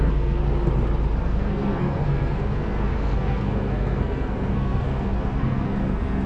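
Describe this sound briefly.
Penny board wheels rolling over the wooden boardwalk planks: a steady low rumble, with voices of people nearby.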